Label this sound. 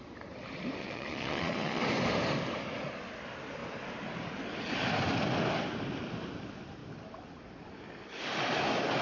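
sea waves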